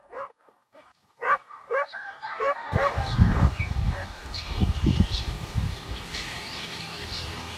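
A dog barking repeatedly in short calls about twice a second. About two and a half seconds in, a louder outdoor background with a low rumble comes in under the barking, with small high chirps above it.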